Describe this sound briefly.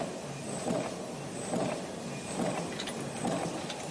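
Mechanical power presses stamping cabinet-hinge parts from sheet metal in a progressive die.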